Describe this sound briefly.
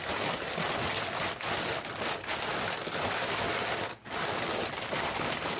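Zip-top plastic bag of chicken wings in marinade being turned and squeezed by hand, the plastic crinkling and crackling continuously close to the microphone.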